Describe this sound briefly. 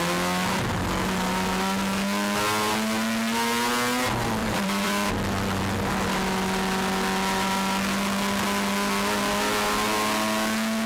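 Mazda RX-4's rotary engine at race pace, heard inside the cabin.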